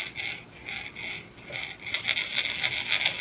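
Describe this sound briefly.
A 3D-printed ball-piston air engine, driven by an electric pulse motor with magnets on its wheel, starting up under power.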